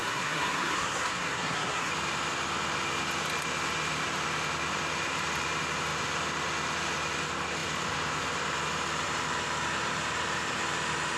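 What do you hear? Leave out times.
Maxxi Bimo 102 crawler combine harvester's engine running steadily as the machine drives onto a flatbed truck's loading ramps.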